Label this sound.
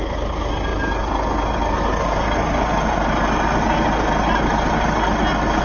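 bulldozer engine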